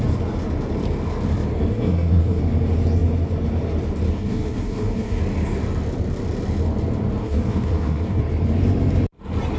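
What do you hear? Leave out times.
Steady low drone and rumble of a moving road vehicle heard from inside its cabin: engine and road noise.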